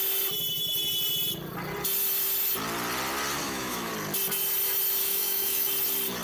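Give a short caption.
Yamaha sport motorcycle's engine running in slow, dense road traffic.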